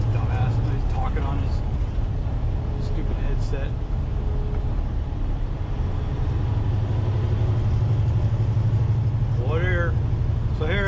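Semi truck cab at highway speed: a steady low drone of engine and road noise. A voice is heard briefly near the end.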